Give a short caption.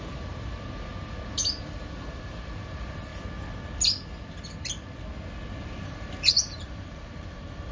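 Harbour tugboat engine running with a steady low rumble and a constant mechanical whine.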